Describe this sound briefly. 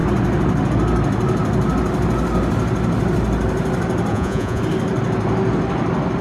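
Hong Kong MTR Tsuen Wan Line M-Train electric multiple unit pulling out of an underground station.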